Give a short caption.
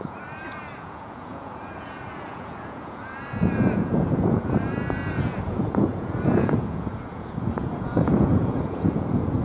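A crow cawing in two runs of repeated calls, over irregular low rumbling bursts that are the loudest sound.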